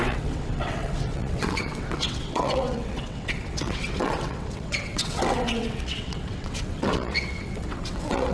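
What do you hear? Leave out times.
A tennis rally on a hard court.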